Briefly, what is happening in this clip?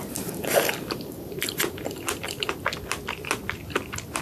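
Close-miked mouth sounds of eating strawberry cream cake (soft sponge, cream and fresh strawberries).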